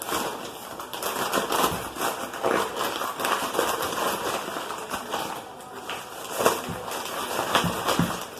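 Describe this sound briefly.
Plastic mailer bag crinkling and rustling as it is handled and pulled at.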